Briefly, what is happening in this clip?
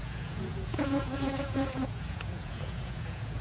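Steady high-pitched buzz of a forest insect chorus.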